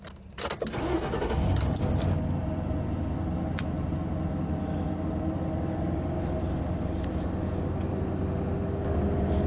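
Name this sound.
car engine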